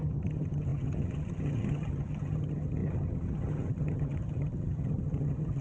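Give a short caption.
Heavy, steady wind rushing over the microphone of a camera carried by a skier gliding fast down a groomed piste, with the hiss of the skis running over the snow underneath.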